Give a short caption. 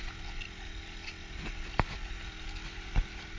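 Small backpack-mounted pump motor of a hydraulic salmon-egg injection device running steadily, driving water down a hose into a probe pushed into river gravel. A few sharp knocks come through now and then.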